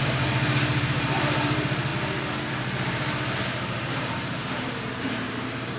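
Diesel locomotive of a departing GO Transit commuter train, a steady low engine drone that slowly fades as the train pulls away.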